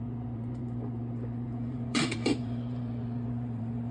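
Glass pot lid lifted off a stainless steel skillet and set down with two sharp clinks about two seconds in, over a steady low electrical hum in the kitchen.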